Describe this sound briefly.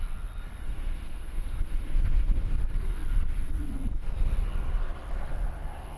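British Aerospace BAe 125-800 business jet taxiing, its twin Garrett TFE731 turbofans running with a steady rumble and whine.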